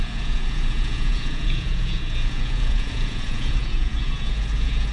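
Deutz DX 4.70 tractor's air-cooled four-cylinder diesel engine running steadily under way, heard from inside the cab.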